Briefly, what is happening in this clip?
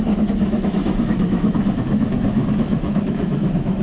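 Steam locomotive hauling a train of carriages approaching and running past.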